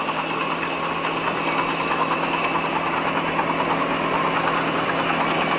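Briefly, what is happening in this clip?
Heavy diesel engines of crawler bulldozers and large tractors running with a steady drone.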